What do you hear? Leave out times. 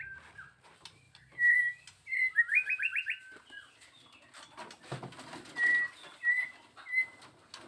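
A young Nias white-rumped shama (murai batu) singing in its cage: short clear whistles and fast rattling trills, phrase after phrase. Scattered clicks and wing flutters from the bird moving about the cage.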